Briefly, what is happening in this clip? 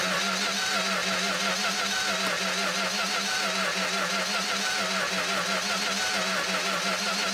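Dodge 318 polyhead V8 running steadily while its distributor is turned by hand to bring the ignition timing back to about optimum after advancing it until it kicked back.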